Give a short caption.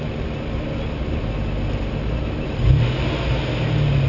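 Off-road four-wheel-drive's engine running low.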